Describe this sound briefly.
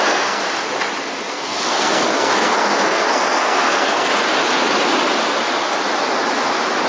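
Small ocean waves breaking and washing up a sandy beach.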